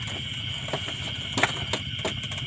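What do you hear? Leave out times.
Steady chirring of night insects such as crickets over a low hum, with scattered light clinks and knocks of a metal plate and dishes as someone eats.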